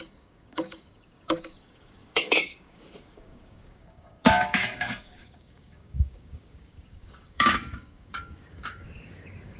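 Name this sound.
hammer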